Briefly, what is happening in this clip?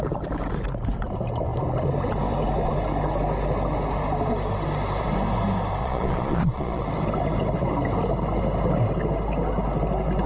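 Underwater ambience heard through a camera housing.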